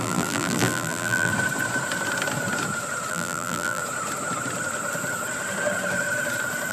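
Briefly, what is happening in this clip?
Small utility vehicle driving along a dirt track: a steady motor whine that wavers a little in pitch, over the rumble of the ride.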